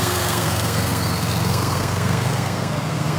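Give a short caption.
Road traffic passing: a motorcycle.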